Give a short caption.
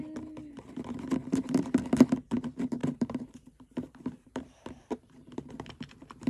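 Glue slime mixture being stirred in a container with a plastic spoon: rapid, irregular clicking and scraping against the sides.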